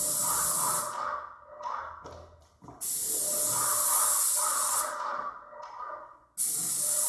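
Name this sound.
paint sprayer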